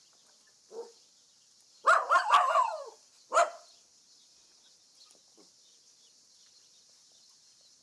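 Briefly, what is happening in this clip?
Puppies yelping and whining: a short faint call.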